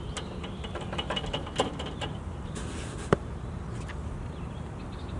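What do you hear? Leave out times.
Sharp, scattered snips of kitchen scissors cutting chives.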